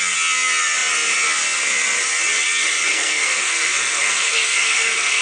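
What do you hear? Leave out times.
Cordless angle grinder with a cut-off disc cutting through a steel exhaust pipe beside a catalytic converter.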